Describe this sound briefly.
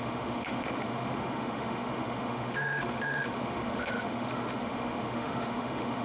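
Handheld ham radio transceiver's keypad sending about a dozen short DTMF touch-tones, one per key press and of slightly different pitches, over a steady hiss, with a few sharp clicks. The tones are dialing a Skype call through a radio-to-Skype link.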